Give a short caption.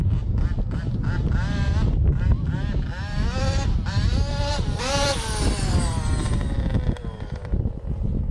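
A 50cc two-stroke engine in an HPI Baja RC car revving up and down in three main bursts, its pitch wavering and gliding as the car speeds up and slows, over a steady low wind rumble on the microphone.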